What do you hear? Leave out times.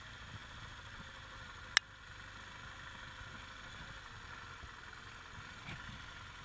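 Motorcycle engine running steadily on a dirt track.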